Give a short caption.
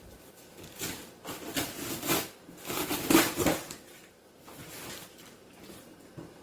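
A large cardboard box being opened by hand: the cardboard scrapes and rustles in several stretches.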